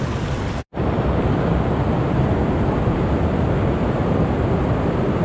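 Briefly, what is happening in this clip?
Fast mountain creek running in whitewater over boulders, a steady rush of water.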